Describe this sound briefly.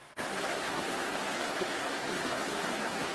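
A shallow, rocky mountain stream running over stones: a steady rushing of water.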